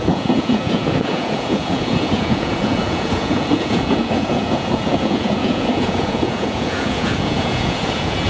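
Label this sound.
freight train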